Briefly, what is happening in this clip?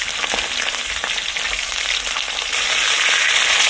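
Tilapia pieces frying in hot oil in a pan.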